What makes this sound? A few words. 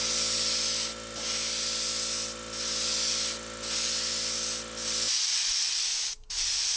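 spray gun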